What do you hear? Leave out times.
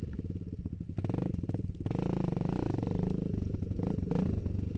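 Kawasaki KLX 150 trail bike's single-cylinder four-stroke engine under way off-road, its revs rising and falling with the throttle, along with clatter from the bike over ruts.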